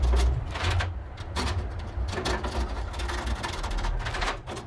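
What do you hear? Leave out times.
Irregular metal clicks, knocks and rattles from a thin patch panel being fitted into a server cabinet's rack rails and screwed in with a screwdriver.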